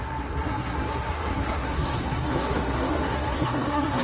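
Lead diesel locomotives of a CSX freight train approaching, the low engine rumble growing steadily louder, with steady whining tones held over it. From about halfway through, a faint clatter of wheels on the rails comes in.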